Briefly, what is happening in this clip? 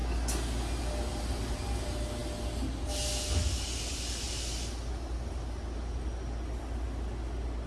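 Interior sound of a Tokyo Metro 05 series commuter train car: a steady low rumble and hum.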